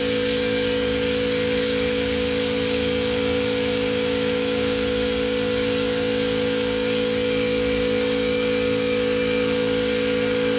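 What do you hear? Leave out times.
Air compressor running with a steady, unchanging hum.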